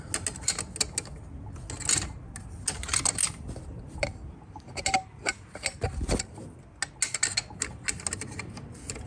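Water-pump pliers clicking and clacking against a pump-nozzle unit injector as it is gripped, twisted and wiggled in a VW 1.9 TDI cylinder head to free it from its bore. The sound is a run of sharp, irregular metallic clicks in small clusters.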